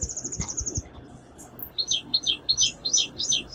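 Bird chirping: a fast, high trill lasting about a second, then, in the second half, a quick run of short chirps that each fall in pitch.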